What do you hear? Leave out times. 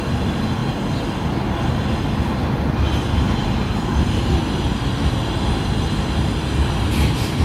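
Steady low outdoor rumble with no distinct events.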